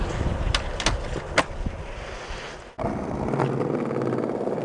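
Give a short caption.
Skateboards rolling over rough concrete, with sharp clacks of boards popping and landing; the sound cuts off abruptly a few times.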